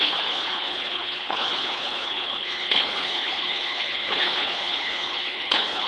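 Tennis racket strings striking the ball in a forehand rally drill on an indoor court: five sharp hits about a second and a half apart, every other one louder. A steady hiss runs underneath.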